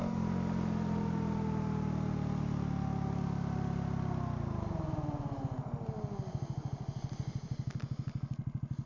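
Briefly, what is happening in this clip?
Honda Grom's single-cylinder 125 cc four-stroke engine running at a steady cruising speed, its pitch drifting a little.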